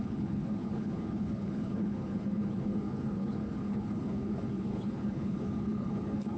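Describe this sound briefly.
Steady cabin noise inside a Boeing 777-300ER taxiing after landing: an even drone from its GE90 engines and cabin air, with a strong low hum and a faint higher tone running through it.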